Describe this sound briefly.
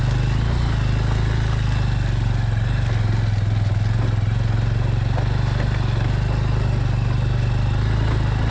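Small motorcycle engine running steadily at low revs while riding a rough dirt track.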